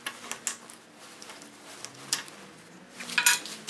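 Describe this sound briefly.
Hard plastic parts of a 3D-printed featherboard, with its small bolt and washer, clicking and knocking against a metal saw table as the expanding bar is worked into the miter slot. Irregular sharp clicks.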